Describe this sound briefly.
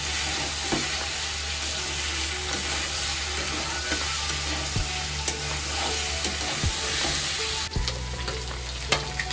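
Pieces of eel frying in oil in a kadai, sizzling steadily, while a metal spatula stirs them and scrapes and clicks against the pan.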